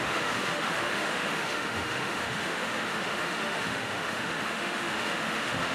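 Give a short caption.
Heavy rain falling steadily on wet pavement and puddles, an even hiss.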